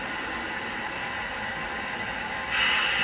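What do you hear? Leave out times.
Steady hiss of water running through the supply pipe and Badger water meter as the toilet tank refills, with a few faint clicks.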